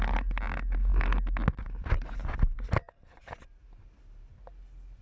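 Four-wheel drive lurching over a rutted dirt track, heard from inside the cabin: a low engine and road rumble with repeated knocks, rattles and scrapes from the body and suspension. About two and a half seconds in, it all falls much quieter.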